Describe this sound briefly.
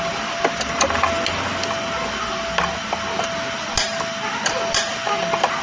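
Irregular clicks, clacks and knocks of hands and tools working loose hoses and fittings in a diesel engine bay.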